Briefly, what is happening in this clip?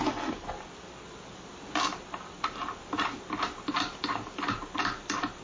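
Light metal clinks and clicks from a billet aluminium two-stroke cylinder head, its domes, washers and spark plugs being handled and fitted together on a workbench.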